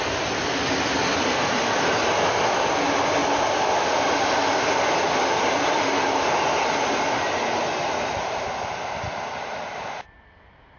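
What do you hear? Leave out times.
EU07 electric locomotive and its passenger coaches passing at speed, wheels running on the rails.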